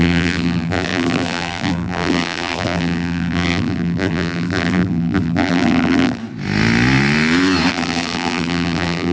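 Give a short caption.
Dirt bike engine revving up and down repeatedly.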